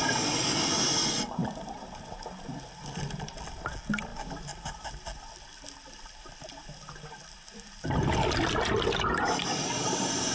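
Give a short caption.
Scuba diver breathing through an Atomic regulator underwater.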